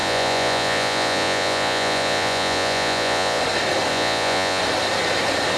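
Electrolux EWF9042R7WB front-loading washing machine running through its wash cycle with a light load: a steady, even mechanical noise that holds at one level.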